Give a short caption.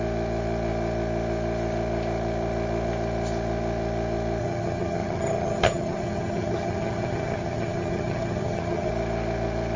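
Lyman Turbo vibratory case tumbler running, a steady hum from its motor shaking a bowl of walnut-shell media.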